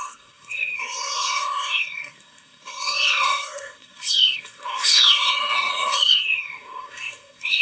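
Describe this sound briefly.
Several nine-day-old kittens mewing over and over.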